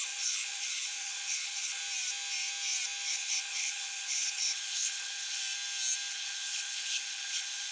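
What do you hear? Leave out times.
Ryobi bench grinder with a belt-sanding arm running, a plum-wood hatchet handle held against the belt.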